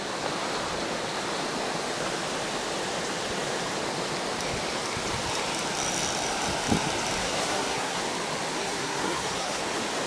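Creek water rushing steadily over a small rapid, an even wash of noise. A short thump about six and a half seconds in.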